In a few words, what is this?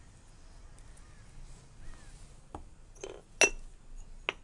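spoon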